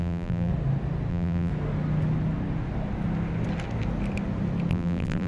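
A steady low mechanical hum, like a motor running, continues throughout. From about three and a half seconds in come a run of short sharp clicks: a cat crunching dry kibble from a plastic plate close by.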